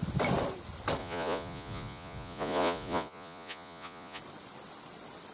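Split firewood logs knocking as they are stacked onto the grate of a steel fire pit: several wooden knocks in the first half, then a few light ticks. A steady high insect drone runs underneath.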